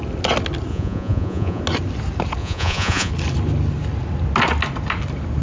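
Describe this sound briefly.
Dry, withered succulent leaves being stripped off by hand: irregular crackling, snapping and scraping.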